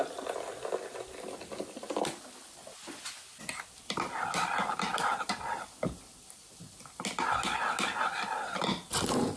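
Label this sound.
electric kettle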